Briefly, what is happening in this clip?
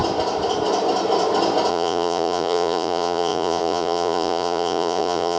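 Simulated tank engine idling, played by the sound unit of a 1/16 scale RC Tiger 1 tank through its onboard speaker.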